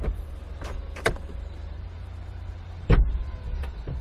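Lexus LC 500 Convertible's powered soft top closing: a faint steady motor whine with several sharp mechanical clicks, then a heavy thump about three seconds in as the rear deck cover comes down and shuts, followed by a couple of lighter clicks.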